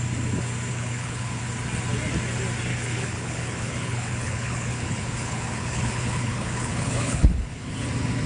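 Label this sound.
ambient hum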